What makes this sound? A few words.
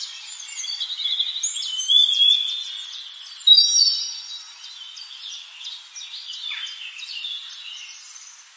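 bird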